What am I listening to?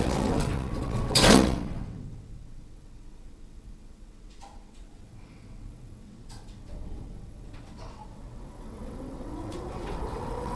Soundscapes > Urban
Elevator noises
Me taking the elevator up and down, you can hear the doors opening and closing and some elvator noises as it goes up and down.